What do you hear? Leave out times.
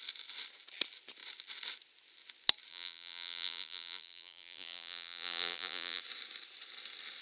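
Rustling and crinkling handling noise close to the microphone, swelling and fading, with a few sharp clicks.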